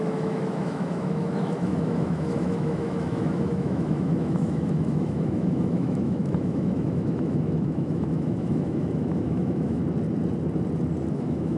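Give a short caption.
Airbus A319 jet engines heard from inside the passenger cabin on the takeoff roll.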